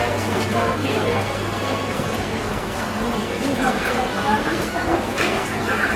binaural walk-through in the covered market of Baluty. Made during a sound workshop organized by the Museum Sztuki of Poland
Łódź, Poland